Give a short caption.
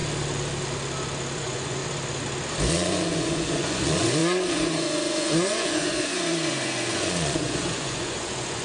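2011 Porsche 911 Carrera GTS 3.8-litre flat-six, fitted with a Fabspeed X-pipe and with its sport exhaust (PSE) valves closed, revved in quick blips.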